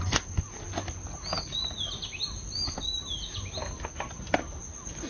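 A steady, high insect drone throughout, with a bird giving a run of short, rising-and-falling calls from about one and a half seconds in. Right at the start, a brief loud scuffle as a freshly caught fish is grabbed, and scattered light clicks and knocks throughout.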